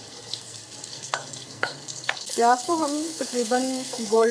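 Chopped onions sizzling in hot oil in an aluminium kadai, stirred with a wooden spoon that knocks against the pan a few times. About two and a half seconds in, a woman's voice starts and is the loudest sound.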